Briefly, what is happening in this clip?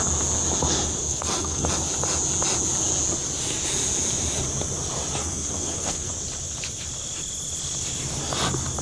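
Steady, high-pitched chirping of night insects.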